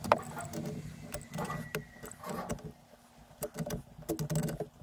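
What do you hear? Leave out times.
Metal tools and fittings being handled during gas-pipe and appliance fitting work: irregular clinks, knocks and short rattles.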